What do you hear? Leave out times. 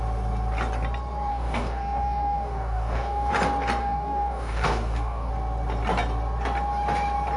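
Hitachi EX120 long-reach excavator's diesel engine running under load with a steady hydraulic whine that dips and recovers as the arm and bucket work.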